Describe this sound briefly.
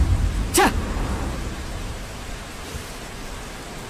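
Steady hiss of falling rain.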